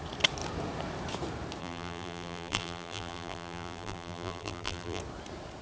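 Victorinox Hunter Pro folding knife blade cutting shavings off the pointed end of a seasoned wooden stick: a scattering of sharp, crisp cuts, the loudest about half a second, a second and a half and nearly two and a half seconds in, over a steady low background rumble.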